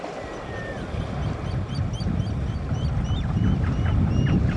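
African elephants wading into shallow water, their legs sloshing and splashing, growing louder as the herd moves in. Small birds chirp and whistle over it.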